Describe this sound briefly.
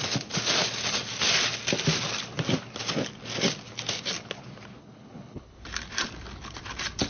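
Packaging being handled while a parcel is unpacked: cardboard box flaps, plastic bubble wrap and tissue paper rustling in irregular bursts, with short quiet gaps between them.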